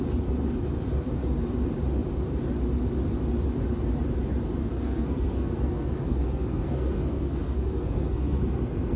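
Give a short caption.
Steady, deep cabin roar inside an Airbus A320-214 in descent, heard from a window seat beside the engine: CFM56 turbofan engine noise and airflow, even throughout, with a faint high whine.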